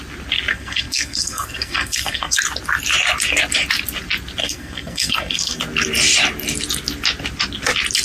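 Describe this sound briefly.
Close-miked mouth sounds of eating spicy chicken heart curry and rice by hand: wet chewing, lip smacks and frequent sharp clicks.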